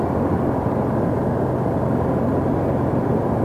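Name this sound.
motorcycle engine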